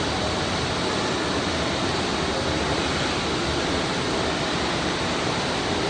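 Steady industrial noise of a factory hall around a sheet-metal printing line: an even rushing hiss with a faint high whine, unchanging throughout.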